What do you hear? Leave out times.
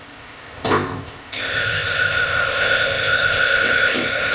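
A few sharp knocks and clatters of espresso equipment.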